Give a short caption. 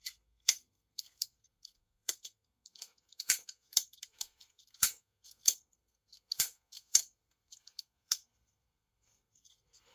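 Benchmade Freek 560 folding knife with carbon fibre handles, its blade flicked open and snapped shut again and again: about two dozen sharp metallic clicks at uneven intervals, often in quick pairs, as the AXIS lock engages and releases.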